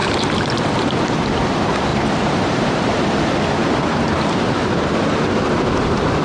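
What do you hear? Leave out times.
Shallow mountain stream rushing over rocks right at the microphone, a steady, loud wash of water.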